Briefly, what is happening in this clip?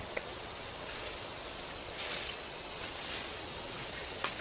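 Steady high-pitched insect chorus.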